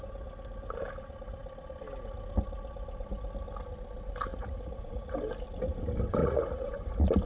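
Muffled water sounds heard from underwater through a submerged camera: a steady hum with scattered knocks, then louder sloshing and knocks from about five and a half seconds in as a pike is scooped into a landing net.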